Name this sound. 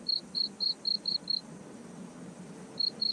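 cricket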